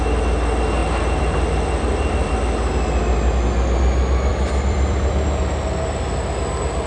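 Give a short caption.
Norfolk Southern diesel-electric locomotive running as it approaches slowly.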